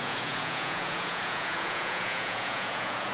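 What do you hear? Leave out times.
A pack of street stock race cars running at racing speed around a short oval track, their engines loud and steady, with the engine pitch shifting a little as the cars go by.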